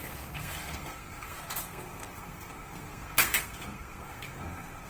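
A few light clicks and taps from small objects being handled on a table, over faint room noise. A small click comes about one and a half seconds in, and a sharper double click, the loudest sound, comes about three and a half seconds in.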